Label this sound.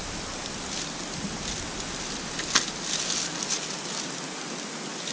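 ambience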